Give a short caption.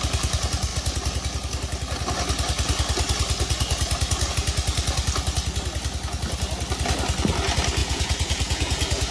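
The engine of a stone-grinding machine running steadily, with a couple of sharp knocks of crowbars on rock.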